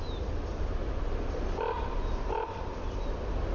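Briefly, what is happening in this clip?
Common raven calling.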